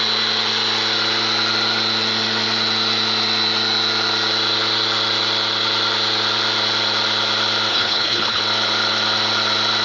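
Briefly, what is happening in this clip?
Small electric grain mill running steadily as it grinds grain into flour: an even motor hum with a high whine.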